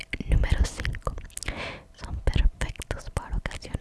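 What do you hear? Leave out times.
Whispered speech that runs on throughout, broken by many small sharp clicks.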